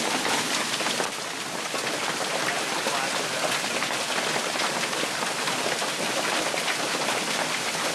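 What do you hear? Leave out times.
Hail storm: heavy hail and rain falling hard, a dense, steady patter of countless small impacts.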